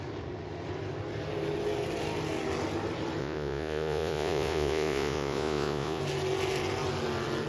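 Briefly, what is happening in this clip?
Wingless sprint car engine at speed on a qualifying run, alone on the track. Its pitch rises and falls again and again as the car goes around the oval.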